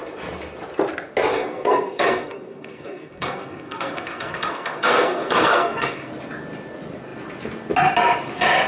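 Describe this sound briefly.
Cats meowing to beg for food, with a few clatters of a food bowl being handled and set into its stand.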